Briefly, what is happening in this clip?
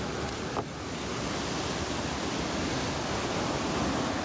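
Ocean surf breaking on the shore.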